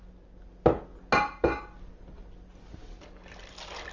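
Three sharp clinks of kitchenware about a second in, the middle one ringing briefly like glass or metal, then soft stirring of dry penne in cream sauce in a skillet near the end.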